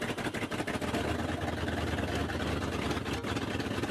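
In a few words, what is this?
truck engine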